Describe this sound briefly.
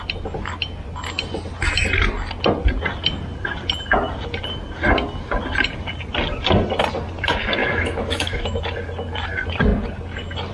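Roller chain clicking and rattling over a sprocket as a hand wheel is turned to feed a homemade lathe carriage along a chain rack; the chain is still slack. A steady low hum runs underneath.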